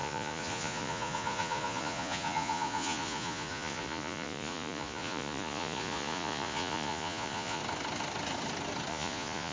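Mitsubishi Fuso Canter truck's turbo-intercooled diesel engine idling steadily, with an even, rapid pulse.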